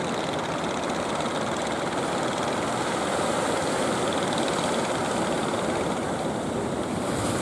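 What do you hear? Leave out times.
Engines of several outrigger fishing boats running together in a steady drone, mixed with the wash of surf and choppy water.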